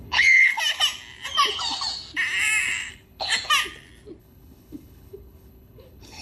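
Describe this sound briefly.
A baby crying.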